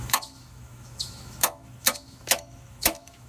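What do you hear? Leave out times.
Steel socket extension tapping on the starter solenoid of a 1999 Jeep Cherokee.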